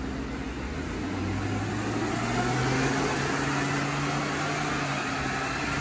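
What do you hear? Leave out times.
2005 Volvo S60 T5's turbocharged inline-five run on a chassis dyno under load, its engine note and a whine climbing steadily in pitch.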